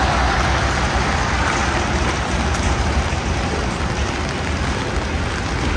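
Heavy rain falling on city pavement: a steady hiss with a low rumble underneath.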